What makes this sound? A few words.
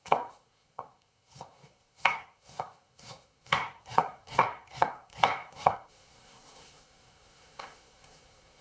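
knife chopping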